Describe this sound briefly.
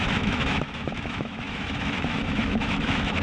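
The 2004 Dodge Ram 1500's 5.7-litre Hemi V8 running down the road through a straight-piped true dual exhaust with Dynomax Race Bullet mufflers and no catalytic converters, a steady deep exhaust note.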